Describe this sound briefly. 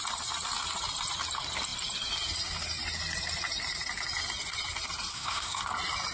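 Small 1/16-scale WPL C24-1 RC crawler truck driving over dirt, roots and dry leaves.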